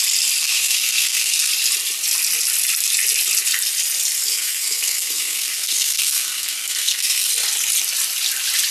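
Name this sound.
water tap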